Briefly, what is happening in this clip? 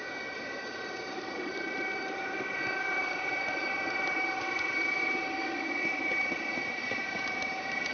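H0-scale electric model train running on the track.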